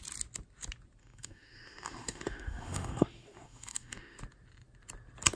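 Pages of a spiral-bound coin price guide being leafed through by hand: paper rustling and sliding, with several sharp ticks as pages are flicked.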